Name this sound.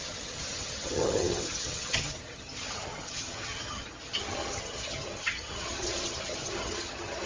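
kitchen faucet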